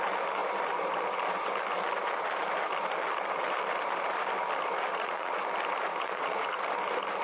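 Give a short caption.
Road bike under way with a bike-mounted action camera.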